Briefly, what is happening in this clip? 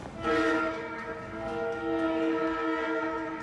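SEPTA electric multiple-unit commuter train approaching on overhead-wire track.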